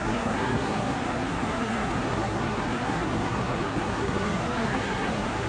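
Blizzard wind blowing as a steady rush of noise, with a low rumble of wind on the microphone.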